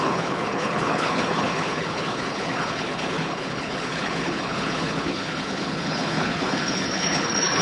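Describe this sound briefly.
A diesel-hauled passenger train running past close by, its coaches giving a steady loud rumble.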